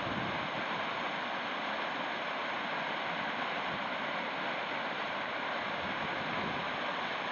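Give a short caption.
Water rushing steadily at a canal lock, a constant loud hiss of falling water.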